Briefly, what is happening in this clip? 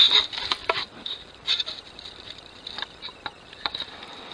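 A bear nosing and rubbing against a trail camera, its fur scraping over the housing with many sharp clicks and knocks.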